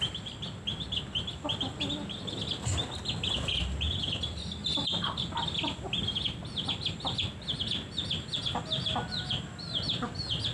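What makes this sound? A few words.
bird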